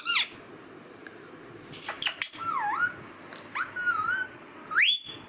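Indian ringneck parakeet giving a string of short whistling, chattering calls from about two seconds in, some dipping and wavering in pitch, with a sharp rising whistle near the end.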